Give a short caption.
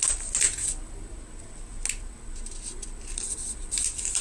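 A paper strip backed with double-sided tape being wrapped and pressed around a round box lid by hand: scattered crackles and sharp taps of paper, coming in a few short clusters.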